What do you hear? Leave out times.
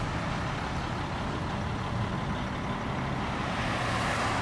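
Road traffic: vehicles passing one after another, each swelling and fading, over a steady low engine hum.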